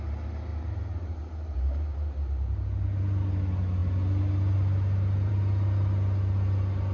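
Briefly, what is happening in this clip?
Heavy diesel engine running steadily.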